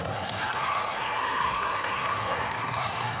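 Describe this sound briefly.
Basketball bouncing on a hardwood gym floor in scattered thuds, with spectators' shouts and cheers echoing in the gym.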